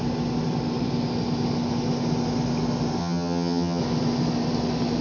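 Steady mechanical room hum from an appliance, with one constant low tone over an even hiss.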